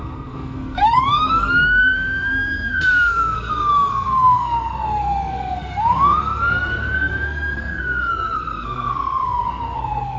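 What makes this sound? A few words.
fire engine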